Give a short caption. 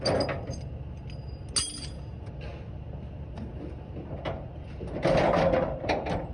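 Metal clanks and rattles of tie-down chains and load binders being handled, several sharp ringing strikes spread through.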